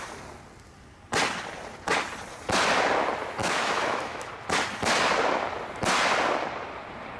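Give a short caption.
Nico Sweet Sixteen 15 mm, 16-shot firework battery firing.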